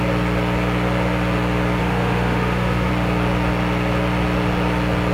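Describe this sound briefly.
A steady low hum made of several constant tones, with a few faint ticks here and there.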